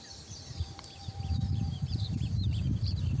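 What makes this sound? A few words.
bird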